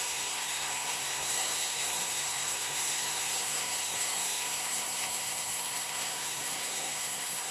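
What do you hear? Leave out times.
Sawmill's large vertical band saw running, its blade cutting through mahogany with a steady high hiss.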